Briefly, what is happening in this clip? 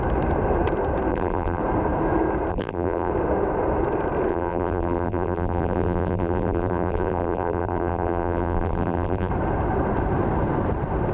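Steady rush of wind over the camera microphone mixed with tyre noise on asphalt from a bicycle descending a paved road fast, with a few sharp clicks from bumps in the road.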